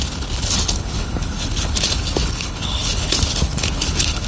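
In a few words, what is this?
dry leaves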